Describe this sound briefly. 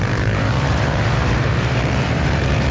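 A pack of motocross dirt bikes racing past on a dirt track, several engines revving up and down together in a loud, steady drone.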